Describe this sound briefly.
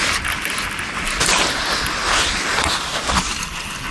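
Handling of a baitcasting fishing reel during a retrieve.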